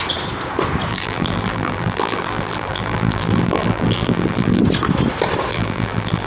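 A tennis rally on a hard court: sharp racket-on-ball strikes and ball bounces every second or so, with footsteps on the court between shots. The loudest strike comes about five seconds in.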